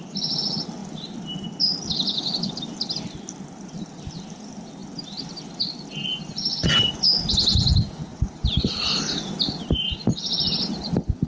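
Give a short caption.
Dawn chorus of several songbirds: short high chirps and trills repeating over and over.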